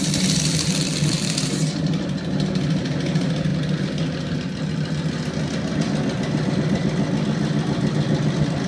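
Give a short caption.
Screwdriver shaft held against a spinning steel flywheel drum, scraping in bursts of harsh hiss that in one stretch break into a fast run of ticks. Under it the electric-motor-driven rig hums steadily.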